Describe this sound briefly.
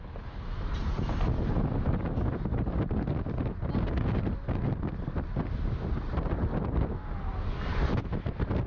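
Wind buffeting the microphone of an action camera held out of a moving car's window.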